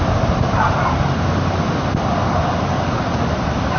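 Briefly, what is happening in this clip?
Short animal calls repeating irregularly over a steady background hiss.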